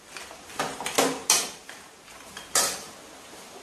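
Steel spatula scraping through chicken pieces in a metal pan as the dish is stirred: about four short scraping strokes, the last and loudest about three seconds in.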